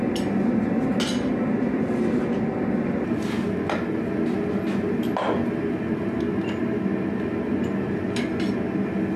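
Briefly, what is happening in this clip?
Hand hammer striking a hand-held punch set on a red-hot steel bar on an anvil.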